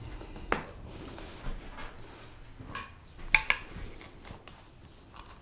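Light clicks and knocks of spring clamps and wooden spacer blocks being handled and set against a wooden rail, the sharpest a quick pair about three and a half seconds in.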